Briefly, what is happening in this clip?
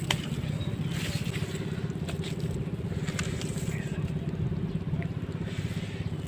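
A steady low engine drone runs throughout, with scattered clicks and wet squelches of hands working in soft pond mud around mud crabs.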